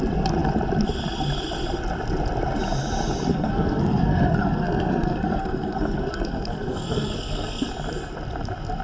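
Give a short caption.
Underwater sound of a scuba diver's regulator breathing.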